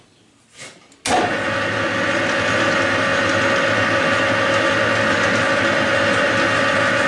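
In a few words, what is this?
lathe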